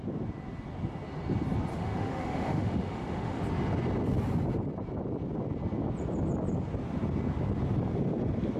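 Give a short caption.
Road traffic passing close by, a steady stream of cars and buses going past.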